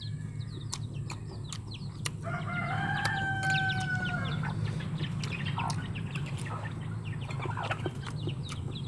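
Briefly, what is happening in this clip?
Chickens calling.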